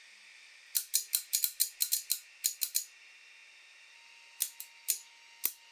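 A quick run of sharp small clicks, about a dozen in two seconds, then four more spaced clicks, as bare wire leads are handled and joined to power an LED headlight projector. About four seconds in, a faint steady high whine sets in as the unit powers up.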